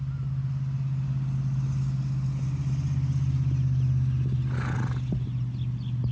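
Horse cantering on grass, its hoofbeats faint soft knocks under a steady low motor hum, with a short breathy blow about four and a half seconds in.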